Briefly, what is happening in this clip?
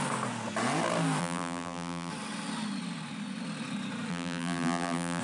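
Gunther Werks Porsche 993-based restomod's air-cooled flat-six revved in a string of sharp throttle blips, each note rising and falling.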